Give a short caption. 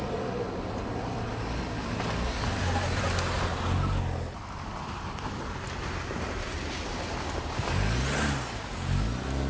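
2024 Toyota Land Cruiser driving on a loose dirt track: engine running and tyres on dirt.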